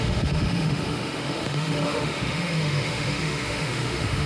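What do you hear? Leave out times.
Bambu Lab 3D printer at work: its stepper motors whine in pitches that rise and fall again and again as the print head traces the part, over the steady whir of the cooling fan.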